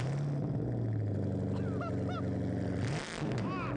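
Supercharged 2007 Mustang GT's 4.6-litre three-valve V8 running loudly just after start-up, settling into a steady idle, with the engine speed dipping and picking up again about three seconds in.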